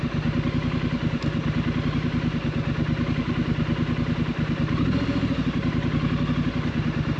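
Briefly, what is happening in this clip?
Exhaust of a Triumph Street Scrambler 900's parallel-twin engine through a Vance & Hines exhaust, running steadily at low revs.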